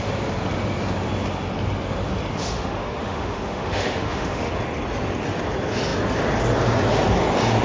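City street traffic with a heavy vehicle's engine running, two short hisses about two and three and a half seconds in, and the noise growing a little louder near the end.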